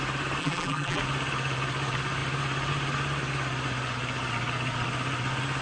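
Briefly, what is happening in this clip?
Honda CB750 motorcycle engine running steadily as the bike is ridden.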